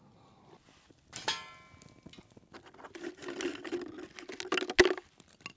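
Chunks of stove fuel being handled and dropped into a container: rustling and clattering, with a ringing clink a little under one and a half seconds in and a sharp crack about four and a half seconds in.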